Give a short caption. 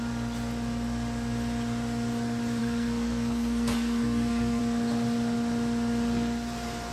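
Steady electrical hum of workshop equipment, several fixed tones held without change.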